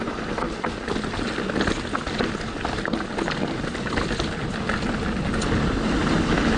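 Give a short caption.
Mountain bike rolling fast down a rocky dirt trail, its tyres crunching over gravel and stones, with scattered sharp clicks and knocks from the bike over the rough ground. Wind buffets the microphone throughout.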